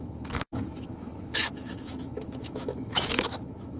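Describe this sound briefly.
Scattered clinks, taps and scrapes of a metal belt buckle and small tools being handled and set down on a workbench, over a steady low hum.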